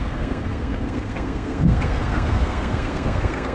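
Wind rumbling on the microphone over water washing against a boat hull, with a single low thump about one and a half seconds in.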